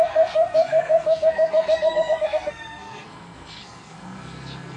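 A caged decoy bird calling: a fast run of short hooting notes, about seven a second, that stops about two and a half seconds in.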